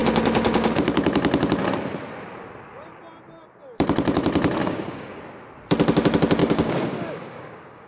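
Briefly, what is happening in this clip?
M240 7.62 mm belt-fed machine gun firing seven bursts of rapid shots.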